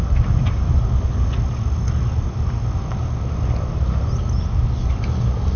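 Outdoor pasture ambience: a steady low rumble with faint insects chirring.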